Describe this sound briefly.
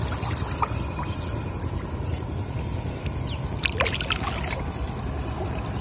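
Shallow water splashing and trickling as hands pull at a fishing net around a metal pot, with a few sharp splashes or knocks now and then.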